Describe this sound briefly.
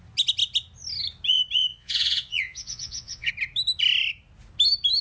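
Asian pied myna singing.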